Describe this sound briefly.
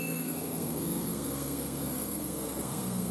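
Diesel engine of a heavily loaded Nissan truck running steadily as it climbs a steep grade, along with the engines of other traffic. The engine note shifts pitch a few times.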